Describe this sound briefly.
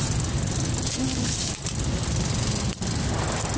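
Vehicle engine running with a steady low rumble and rattling of the cabin, heard from inside the vehicle.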